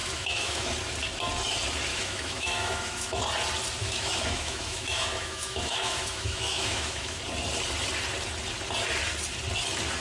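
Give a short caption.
A metal spatula stirring and scraping mutton pieces in thick masala against a metal wok, in quick irregular strokes, over a steady frying sizzle as the gravy is cooked down.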